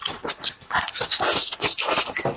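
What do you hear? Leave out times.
A person chewing braised meat and green chili peppers: wet smacking and quick clicking mouth sounds, in several louder spells.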